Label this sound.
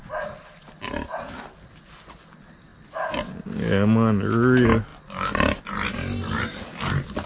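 pig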